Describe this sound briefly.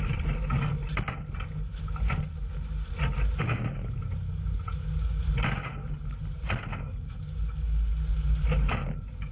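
Fishing boat's engine running under a constant rush of water spray and splashing, with frequent irregular knocks and slaps as tuna are jerked out of the water on poles and land on the deck.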